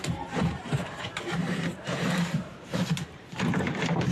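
Hands handling the washing machine motor's wiring: scattered clicks and rubbing of wires and plastic connectors.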